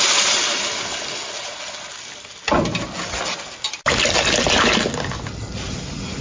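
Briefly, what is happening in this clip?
Blended chile sauce hitting hot oil in a clay cazuela.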